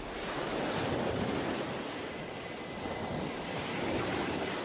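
Sea water rushing and washing like surf, with no tones, swelling and easing a couple of times.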